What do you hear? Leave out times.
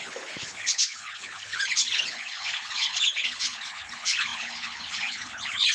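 Budgerigars chattering and squawking, many short high calls overlapping without a break.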